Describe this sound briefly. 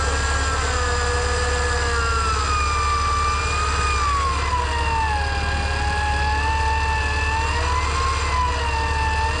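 Electric winch motor whining under load as it slowly pulls a vehicle, its pitch sagging and rising as the pull eases and tightens, over a steady low hum. It is a light traction-assist pull of about 2,000 pounds.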